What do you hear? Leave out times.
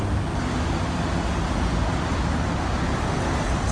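Steady road traffic noise, cars and heavier vehicles passing on a busy road.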